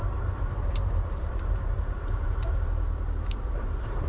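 Semi truck's diesel engine running steadily as heard inside the cab while the truck creeps along at low speed, a deep constant rumble, with a couple of light ticks.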